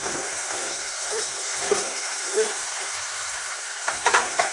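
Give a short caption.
Shallots and garlic cloves sizzling in hot oil in a nonstick pot, stirred with a spatula that scrapes and knocks lightly against the pot now and then.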